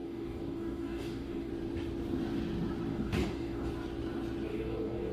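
Steady low hum of a building's ventilation with one held tone through it, and a single sharp knock about three seconds in.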